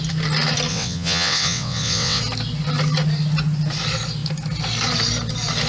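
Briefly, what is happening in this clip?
Plastic wheeled push-along toy rolled back and forth over a paved floor, its wheels and mechanism making rapid, irregular ratcheting clicks.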